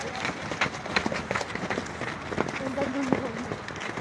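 A group running on a dirt ground: many quick, uneven footfalls, with voices in the background and a brief call about three seconds in.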